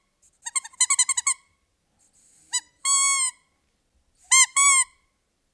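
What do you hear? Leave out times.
A squeaky toy squeezed over and over.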